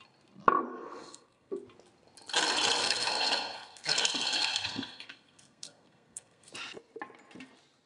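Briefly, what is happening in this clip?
Metal clanking and rattling as a cast-iron lathe tailstock hanging on a crane chain is shifted on a shop press.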